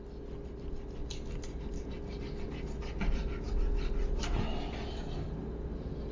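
Chef's knife sawing back and forth through raw pork belly on a cutting board: a quick run of short rasping strokes with light knocks of the blade on the board.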